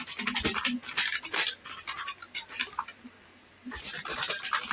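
Typing on a computer keyboard: quick runs of key clicks, a short pause, then another run of keystrokes near the end.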